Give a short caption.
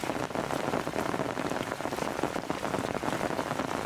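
Steady rain falling, a dense patter of individual drops.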